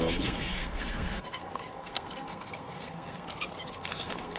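Light rustling and scattered small clicks of a clear plastic packet holding a roll of foil tape being picked up and handled, the crinkling busier near the end.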